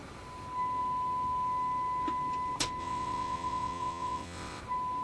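Steady high-pitched test tone, the modulation of a signal generator's test signal, coming through the RCA A25 tube radio's speaker as the signal is tuned in during alignment. The tone strengthens about a second in, drops out briefly near the end and comes back, with one sharp click midway. The signal is received near 6.4 MHz rather than at the 6.1 MHz dial mark: the band is well out of alignment.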